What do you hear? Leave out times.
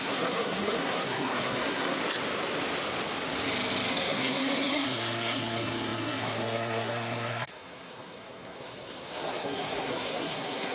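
Surf breaking and washing up the shore in loud swells.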